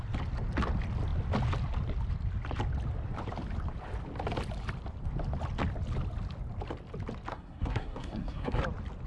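Wind rumbling on the microphone, with a run of small splashes and slaps of water against a kayak hull. The wind rumble is strongest in the first half and eases later.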